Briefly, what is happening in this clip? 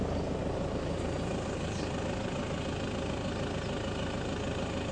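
Vehicle engines idling at close range, a steady hum.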